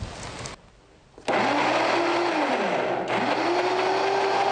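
Countertop blender motor starting up suddenly and blending a thick load of coconut meat, cashews and water. Its whine rises, dips about three seconds in, then climbs again and holds steady.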